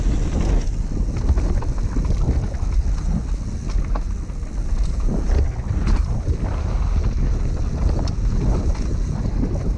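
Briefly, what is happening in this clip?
Mountain bike ridden fast down a dry dirt trail. Wind rumbles on the microphone, with tyre noise and frequent knocks and rattles from the bike over bumps.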